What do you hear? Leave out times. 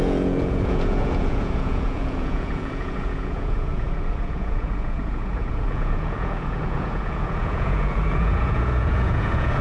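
Car driving along a road: steady engine and road noise.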